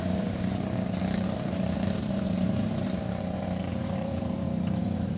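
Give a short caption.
Steady drone of a motorboat engine out on the water, over the wash of the sea.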